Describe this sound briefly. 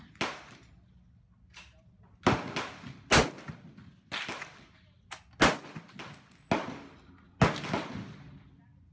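Gunshots on an outdoor rifle range: about a dozen sharp reports at uneven intervals, some in quick pairs, each trailing off in echo.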